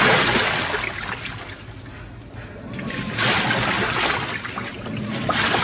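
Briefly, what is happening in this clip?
Panasonic NA-FD10X1HRM top-load washing machine in its wash cycle.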